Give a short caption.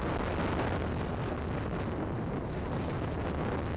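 Steady wind buffeting the microphone of a 50cc motorcycle riding at speed, a continuous low rushing noise with no breaks.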